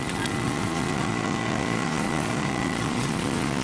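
An engine running steadily, with a thin high whine over it.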